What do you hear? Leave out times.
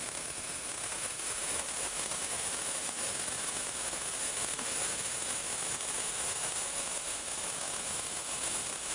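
Small brushed DC motor running steadily, driving a rubber belt that turns a Lego Technic pulley and crank: a continuous buzzing hiss with a high whine.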